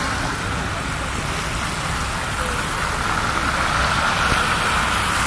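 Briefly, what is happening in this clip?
Street traffic on a wet, slushy road: cars passing with a steady hiss of tyres on slush.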